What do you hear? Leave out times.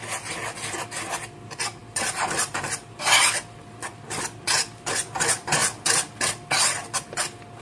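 Wire balloon whisk stirring flour into thick banana batter in a glazed ceramic bowl.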